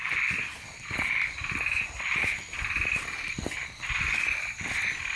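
Frogs calling in a chorus: short pulsed croaks repeating about twice a second, with scattered sharp clicks and knocks.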